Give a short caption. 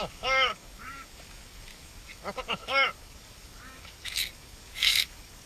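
A diver's voice underwater, speaking through a rebreather mouthpiece: short, high-pitched calls, made squeaky by breathing a helium mix.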